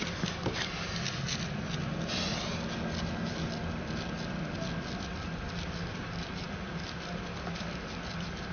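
A small kitten hisses once, about one and a half seconds in, while a hand strokes it. Soft rustles and clicks of the hand against its fur come before and after, over a low steady hum.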